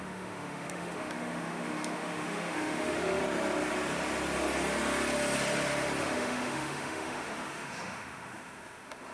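Engine of a passing motor vehicle, a low drone that grows louder to a peak about five or five and a half seconds in and then fades away.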